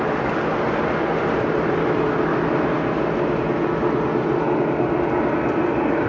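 Lionel O gauge freight train rolling past on three-rail track: a steady rumble of metal wheels on the track, with a faint held tone underneath.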